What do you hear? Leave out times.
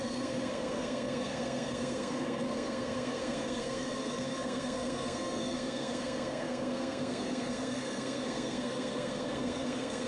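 A machine running steadily and loudly, with several steady whining tones over a dense hiss.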